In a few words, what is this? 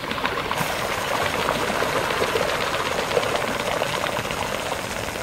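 bird splashing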